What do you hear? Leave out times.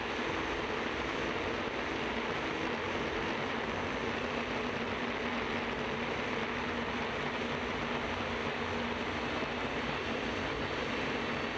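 Gas turbine engine of a racing jet boat running at speed: a steady, loud rush of engine and wind noise with no letup.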